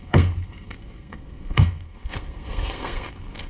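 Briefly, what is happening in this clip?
Gränsfors Bruks forest axe chopping into a log.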